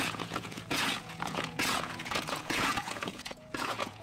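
A metal spatula stir-fries crab pieces and green onions in a hot wok, sizzling and scraping in loud crackling bursts about once a second.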